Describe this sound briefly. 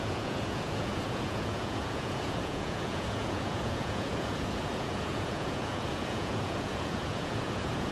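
Steady rushing roar of a waterfall.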